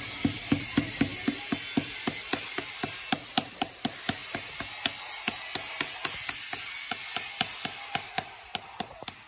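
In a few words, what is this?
rubber mallet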